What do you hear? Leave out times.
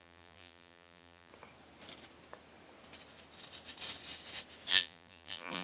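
Wire bore brush on a cleaning rod scrubbing back and forth inside a Glock 17 barrel.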